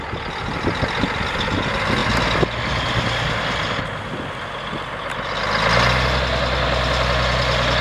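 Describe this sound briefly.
Diesel engine of a 1985 Mack MH613 semi tractor, a Mack ENDT676 672 ci inline-six turbo diesel, running as the truck is driven slowly around a gravel yard.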